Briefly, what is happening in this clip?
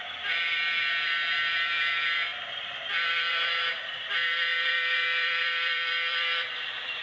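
A model diesel locomotive's onboard sound system blowing a multi-note horn in the grade-crossing pattern (long, long, short, long), over the steady running and rail clatter of model trains on the track.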